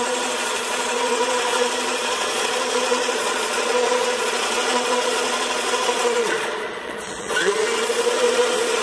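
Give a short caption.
Cetec SM10 airless paint sprayer running while spraying: a steady hum from its 750 W electric motor and pump under the hiss of paint leaving the gun.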